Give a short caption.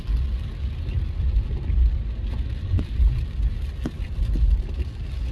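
Low, gusty rumble of wind buffeting the microphone, rising and falling irregularly, with a faint hiss above it.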